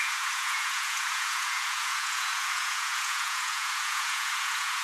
Walking Holme Foundry
In the river at the side of the foundry.